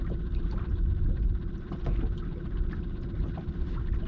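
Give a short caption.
Wind buffeting the microphone and small waves lapping and slapping against a small fishing boat's hull, with scattered light splashes over a steady low hum.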